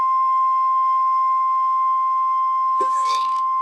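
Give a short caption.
Mock emergency alert alarm.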